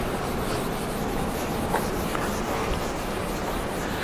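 Whiteboard eraser wiping marker off a whiteboard in steady strokes, a soft continuous rubbing.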